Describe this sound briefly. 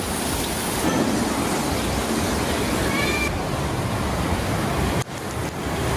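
Steady heavy rain falling, an even hiss.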